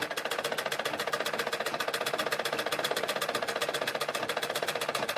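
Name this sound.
sewing machine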